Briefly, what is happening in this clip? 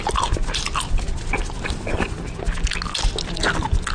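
Bubblegum chewed close to a microphone: irregular wet smacking and clicking mouth sounds.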